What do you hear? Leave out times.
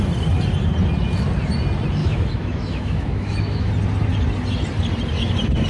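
A flock of small birds chirping and calling, many short calls scattered throughout, over a steady low background rumble.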